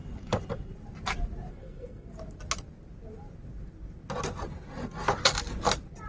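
A few faint clicks and light taps over a low steady hum. They come more often in the last couple of seconds.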